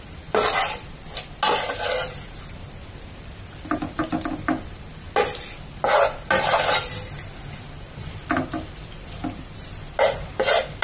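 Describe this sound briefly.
A serving spoon scraping and clinking against a cooking pot as creamy chicken and mushroom sauce is dished out onto plates of rice. The clinks and scrapes come in several short clusters with quieter gaps between.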